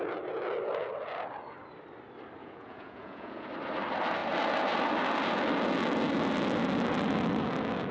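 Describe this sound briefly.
Lockheed Martin F-35A's single F135 afterburning turbofan in a demonstration flight. Continuous jet roar swells and eases as the jet manoeuvres.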